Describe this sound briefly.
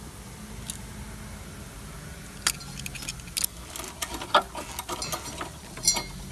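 Scattered clicks and light rattles of rubber vacuum lines being wiggled and pulled off a plastic Nissan evap charcoal canister by hand, over a low steady hum.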